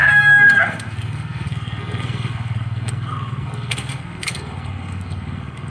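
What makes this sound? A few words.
rooster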